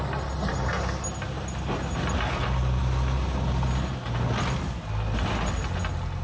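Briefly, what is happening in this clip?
Diesel engine of a backhoe loader running under load as it works.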